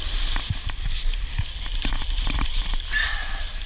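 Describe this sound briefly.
Surf washing on the beach, with scattered sharp clicks and knocks from a heavy two-speed conventional reel being cranked against a hooked shark.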